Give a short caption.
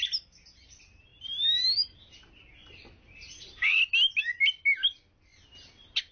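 Oriental magpie-robin singing.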